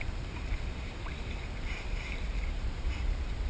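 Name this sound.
kayak paddle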